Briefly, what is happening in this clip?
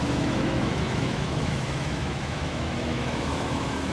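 Jet engines of a Lion Air Boeing 737 at takeoff power during its roll down a wet runway.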